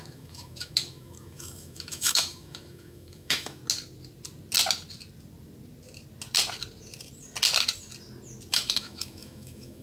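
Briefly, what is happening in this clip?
Sharp metallic clicks and scrapes of a metal tool against a brass pressure-washer pump head as the old piston seals are pried out of its cylinder bores.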